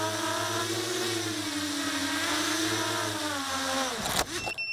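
Five-inch FPV racing quadcopter's motors and propellers buzzing, heard from its onboard camera, the pitch rising and falling with the throttle. About four seconds in the pitch drops away, a few sharp knocks follow as it comes down in the grass, and the motors cut off at the end.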